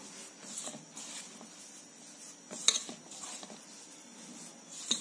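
Hand rubbing ghee into maida flour in a steel bowl: a soft, dry scraping rustle of flour against steel. Two sharp clinks against the bowl, one about two and a half seconds in and one near the end.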